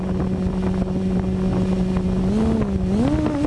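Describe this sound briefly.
FPV racing quadcopter motors whining at a low steady pitch.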